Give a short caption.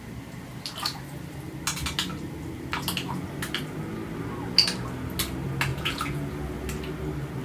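Small, sharp splashes and drips at the aquarium water surface as red-bellied piranhas strike at food held at the surface, a dozen or so scattered irregularly through, over a low steady hum.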